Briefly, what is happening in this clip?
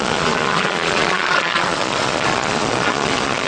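Loud engine noise from heavy vehicles passing close by, swelling several times as they go past.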